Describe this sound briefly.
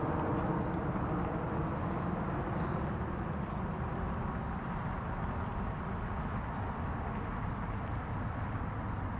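Wind rushing over a GoPro's microphone, with road rumble, while riding an electric scooter.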